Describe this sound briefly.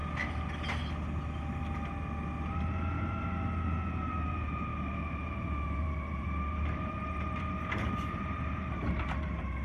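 Autocar Xpeditor natural-gas garbage truck with a McNeilus Autoreach automated arm: a low engine hum under a steady hydraulic pump whine while the arm works the cart.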